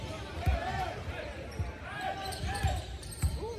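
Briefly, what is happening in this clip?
Basketball game in a gym: a ball bouncing on a hardwood court and sneakers squeaking briefly several times, under indistinct voices in a large echoing hall.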